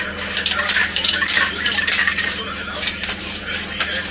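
Aerosol spray-paint can in use, in short irregular hisses of spray mixed with the metallic clicking rattle of the mixing ball as the can is shaken.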